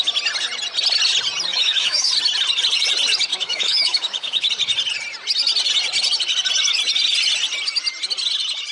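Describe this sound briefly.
A flock of lesser whistling ducks calling.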